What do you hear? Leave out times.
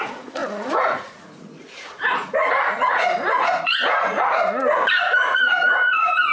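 A German Shepherd-type puppy crying out again and again in high, wavering yelps and whines.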